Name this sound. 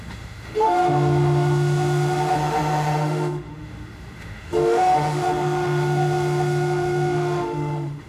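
steam whistle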